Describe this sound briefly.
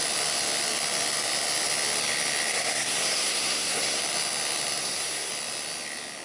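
Electric rotary tool spinning a flapper-peening flap at about 4,400 RPM, giving a steady whirring hiss.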